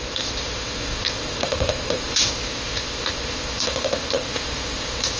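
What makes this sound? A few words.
phone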